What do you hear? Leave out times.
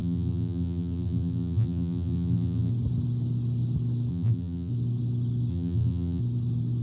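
Steady low hum, unchanging throughout, with a faint hiss above it and a few faint ticks.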